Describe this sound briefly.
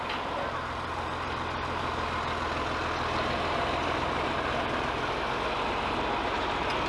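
John Deere farm tractor engine running steadily while the front loader's hydraulics raise a hay bale high on a bale grab.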